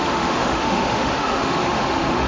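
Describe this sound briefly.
Vincent screw press running steadily while pressing inedible egg, discharging dry press cake: a continuous mechanical drone with faint steady whining tones.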